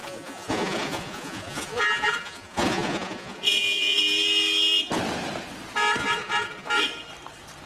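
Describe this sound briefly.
Vehicle horn honking: a few short blasts.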